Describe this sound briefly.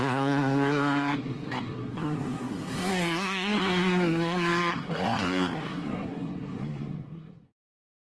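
A 2006 Suzuki RM250's two-stroke engine revving hard over jumps, its pitch rising and falling.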